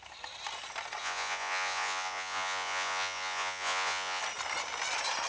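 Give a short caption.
Plastic wheels of a toy fire truck rolling along a rough concrete wall, a continuous rattling rasp that breaks off and returns at different levels several times, with a few sharp clicks.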